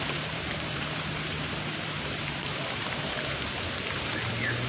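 Rain falling, a steady even hiss, with a faint low hum underneath.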